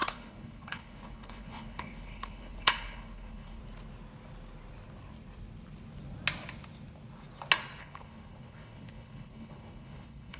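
Scattered sharp clinks and knocks against a stainless steel pot, about ten at uneven intervals with a brief ring after each, as a raw chicken is pushed and settled inside it.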